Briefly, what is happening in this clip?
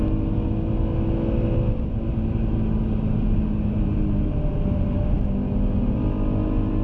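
Alfa Romeo 166's 3.2 V6 engine heard from inside the cabin on the move, its note climbing and dropping several times as the car accelerates and shifts gear, over a steady rumble of road noise.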